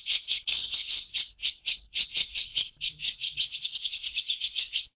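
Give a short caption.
White-rumped shama (murai batu) giving a harsh, very rapid rattling call.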